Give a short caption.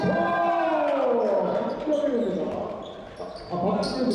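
A basketball bouncing on a hardwood gym floor during play, heard as scattered sharp knocks, under raised voices of players calling out to each other, all echoing in a large hall.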